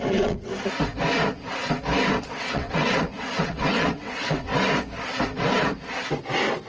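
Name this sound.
hand saw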